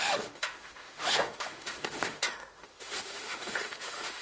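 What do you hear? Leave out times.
Zipping open and unpacking a padded bag that holds a metal tent stove and flue pipes: zip rasps, fabric rustling and a few sharp clicks of the parts.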